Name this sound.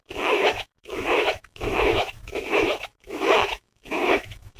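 fingernail scratching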